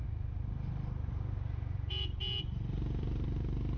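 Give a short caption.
Honda H'ness CB350's single-cylinder engine running steadily at road speed, heard from the rider's seat.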